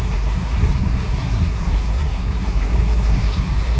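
Steady low rumble of road and engine noise inside the cabin of a moving Mahindra XUV300.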